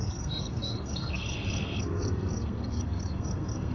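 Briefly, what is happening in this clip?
Outdoor field ambience.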